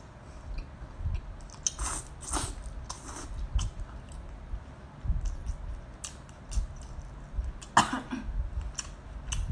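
Close-miked eating sounds: chewing and biting on skewered, sauced shellfish, with scattered small clicks and handling noises. A louder short throat sound, like a cough, comes a little after seven and a half seconds in.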